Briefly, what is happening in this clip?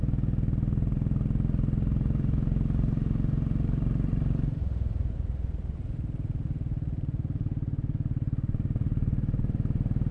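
Royal Enfield Classic 500's single-cylinder engine running steadily at speed under the rider.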